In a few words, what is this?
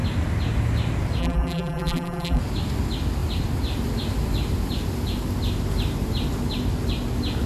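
animal call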